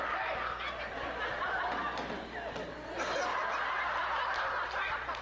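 Audience laughing and chattering, dipping briefly and swelling again about two and a half seconds in.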